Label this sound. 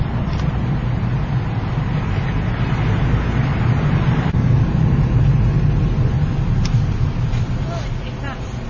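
car interior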